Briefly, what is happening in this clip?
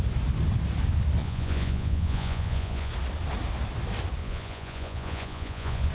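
Strong wind buffeting the microphone over the surf-like churning of an open lava lake.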